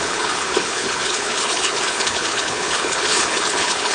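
Onions frying with added water and tomato paste, sizzling and bubbling steadily in a metal pot while a spoon stirs them, with a few light scrapes of the spoon against the pot.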